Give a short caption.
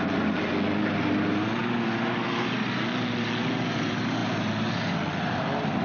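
Several stock car engines running at once, their pitch rising and falling as the cars rev and back off, in one continuous din.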